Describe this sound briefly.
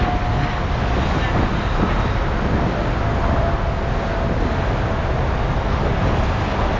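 Wind buffeting the microphone as a steady low rumble, with a faint steady hum drifting in and out.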